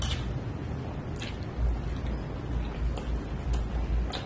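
Close-up eating sounds of a person chewing soft fried egg, with several sharp wet mouth clicks and smacks at irregular intervals.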